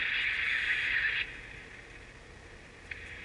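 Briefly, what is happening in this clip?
A small transistor radio's speaker gives off a steady harsh hiss-like noise, the oscillation that the set's failing electrolytic capacitors cause.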